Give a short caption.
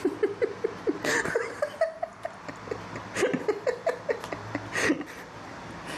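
A person giggling in several short runs of quick, repeated laughs, mixed with a few sharp thumps and scuffles as cats leap and swat at a dangled foxtail grass stalk on a wooden floor.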